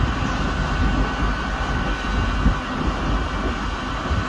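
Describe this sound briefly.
Steady low rumble of a train's engine idling at a station platform.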